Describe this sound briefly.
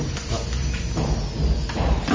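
Posiflex cash drawer's sheet-steel housing and parts being handled.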